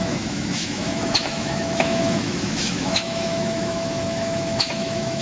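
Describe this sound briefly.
Rotary label die-cutting machine running.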